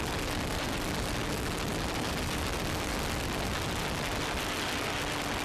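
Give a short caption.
Racing go-kart engine running flat out under an onboard camera, its note holding nearly steady. Wind buffets the microphone at speed.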